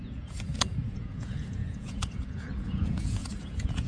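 Baseball cards handled in a stack, a card slid off the front and tucked to the back, giving a few short sharp clicks and slides over a steady low background rumble.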